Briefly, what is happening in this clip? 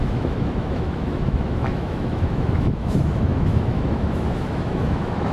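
Steady rumbling wind noise on a handheld camera's microphone while walking outdoors.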